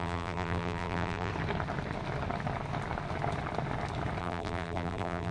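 Rain falling steadily: a dense, even patter.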